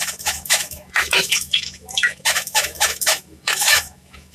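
A spoon rubbing and pressing blended beetroot and carrot pulp through a strainer to squeeze out the juice. It makes short, irregular wet scraping strokes, about three or four a second.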